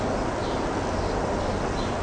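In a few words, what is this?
outdoor ambience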